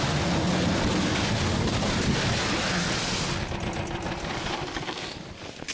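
Engine of a tracked motor-pusher (snow towing unit) running hard under throttle with a rapid pulsing note. It eases off about three and a half seconds in and dies away near the end.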